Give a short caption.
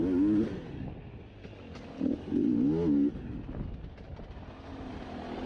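KTM enduro motorcycle engine revving, its pitch rising and falling again and again as the throttle opens and closes along a tight dirt trail, with knocks and clatter from the bike over rough ground.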